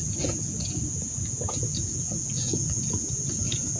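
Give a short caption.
Steady high-pitched drone of insects, with scattered light clicks and rustles of plastic food containers being handled.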